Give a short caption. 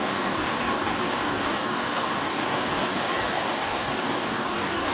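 Nimbus Junior 2 motor dumper's engine running steadily and loudly.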